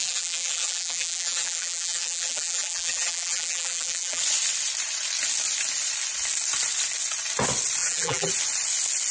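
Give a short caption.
Slices of spam sizzling in hot oil in a frying pan.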